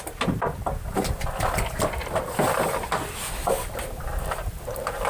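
Handling noise from a spinning reel and rod being gripped and moved on a wooden boat rail: irregular clicks and light knocks, the sharpest about half a second in and again around two and a half seconds in.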